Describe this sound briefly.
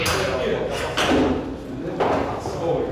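Indistinct men's voices talking in a room, with a few short knocks in among them.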